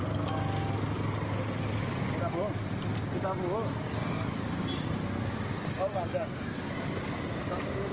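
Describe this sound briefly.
Street ambience: a steady rumble of road traffic with people talking over it.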